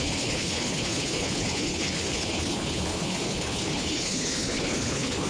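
Forest stream rushing over rocks in small rapids: a steady, even wash of water noise.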